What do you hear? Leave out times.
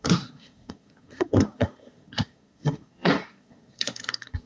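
Hockey cards and clear plastic card holders being handled on a table.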